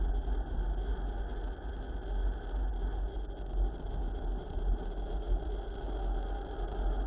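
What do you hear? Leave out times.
Steady wind rush and low rumble buffeting the microphone of a camera on a mountain bike speeding downhill.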